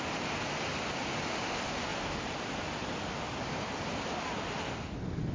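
Ocean surf breaking and washing, a steady loud rush of water. About five seconds in, the hiss drops away and a lower rumble takes over.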